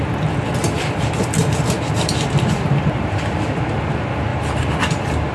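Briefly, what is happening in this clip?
A knife cutting and scraping through a whole fish on a wooden cutting board, with scattered small clicks and scrapes over a steady background hiss.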